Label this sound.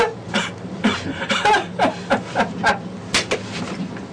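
man's voice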